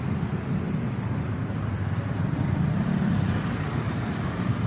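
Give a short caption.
Road traffic on a busy street: motor scooters and cars passing in a steady, unbroken din.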